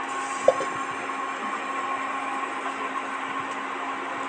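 Steady hiss of a lit gas-stove burner heating a clay pitha mould, with a steady low hum beneath it and one light knock about a second in.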